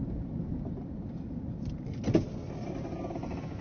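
Steady road and engine noise inside a moving car. About two seconds in there is a click, then the faint whine of a power window motor as the driver's window is lowered.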